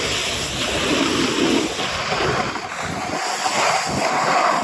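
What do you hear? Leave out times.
Snowboard sliding and carving down a packed snow slope: a hissing scrape that swells and fades with each turn, mixed with wind buffeting the microphone.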